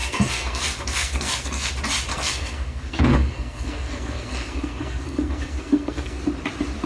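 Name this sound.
sponge scrubbing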